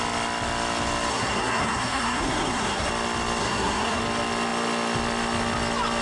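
Electric vacuum pump running steadily: a constant motor hum with an even buzz, drawing the air out of a bell jar.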